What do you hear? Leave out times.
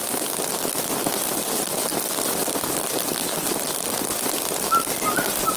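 A steady crackling hiss.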